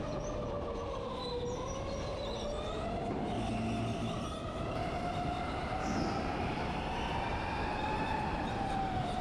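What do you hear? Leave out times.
Electric go-kart's motor whining, heard from on board, its pitch rising and falling with speed through the corners over a steady noisy rumble from the kart.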